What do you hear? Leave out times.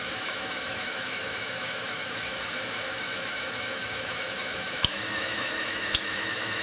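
Small electric motor and plastic Lego gearing whirring as a Lego model steam locomotive's wheels and motion turn on a roller test bench.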